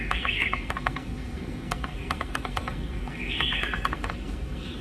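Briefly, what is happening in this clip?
Three short runs of quick light clicks, fitting the Logitech MX Anywhere 3S's scroll wheel being rolled by a finger. A small bird chirps a few times in the background.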